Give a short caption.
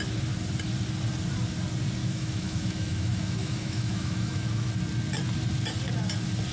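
Wagyu beef and chicken sizzling on a flat steel teppanyaki griddle, with a metal spatula scraping and tapping on the plate.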